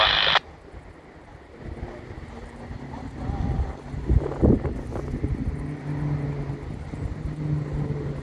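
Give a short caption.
Quansheng UV-K5(8) handheld radio receiving railway-band traffic through its small speaker.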